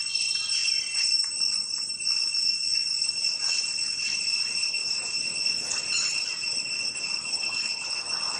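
Steady high-pitched insect chorus, holding several thin tones without a break, with a few faint ticks and rustles.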